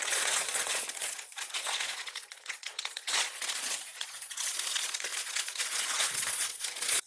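Parchment paper crinkling and crackling as it is peeled off cooled, melted 3D-print plastic formed over a metal bowl, with sharp crackles throughout and one louder crack about halfway through; it quietens near the end.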